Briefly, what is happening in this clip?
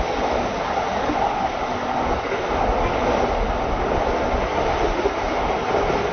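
Passenger train running at speed, heard from inside the carriage: a steady noise of wheels on rails with some clickety-clack.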